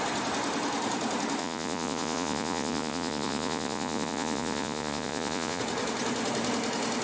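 ShengMing multi-head computerized embroidery machine stitching, its needle bars on several heads running together in a rapid, even rhythm.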